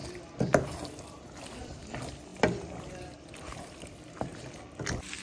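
Wooden spoon stirring whole-grain penne through a creamy sauce in a pan, with about four sharp knocks of the spoon against the pan, the loudest under a second in and near the middle.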